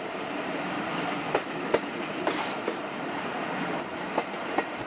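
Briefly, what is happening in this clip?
Passenger train running, heard from the side of a moving coach: a steady rumble of wheels on rail with frequent sharp clicks and clacks as the wheels cross rail joints and points.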